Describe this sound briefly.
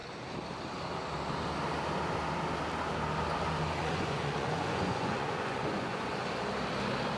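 Brockway trucks driving past one after another, their engines pulling away with the pitch climbing and dropping through gear changes.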